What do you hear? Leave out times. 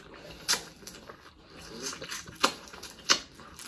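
Dungeness crab being eaten close to the microphone: a string of irregular sharp clicks and crackles from the shell and mouth.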